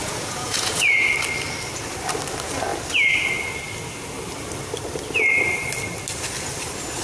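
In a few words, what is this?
leaf rustling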